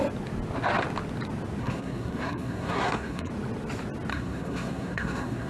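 Aerosol spray-paint can spraying in short hissing bursts, the two strongest about a second and two and a half seconds in, with fainter short sprays between.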